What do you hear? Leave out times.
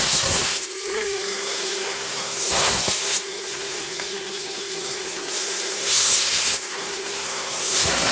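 Vacuum cleaner running steadily with a constant whine, while a steam-vacuum nozzle on a steam cleaner lets out about ten short, loud hisses of steam at uneven intervals.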